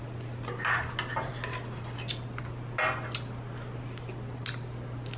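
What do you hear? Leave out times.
Metal spoon clinking and scraping against a bowl while scooping ice cream: about six separate sharp clinks, two of them ringing briefly.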